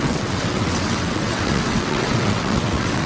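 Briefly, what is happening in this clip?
Train passing close by, the cars rolling along the rails with a steady rumble and rush of wheel noise and faint clicks now and then.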